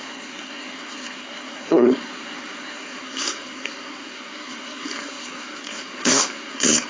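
Spitting noises made with the mouth: one short, low sputter about one and a half seconds in, then two sharp spits half a second apart near the end, over quiet room tone.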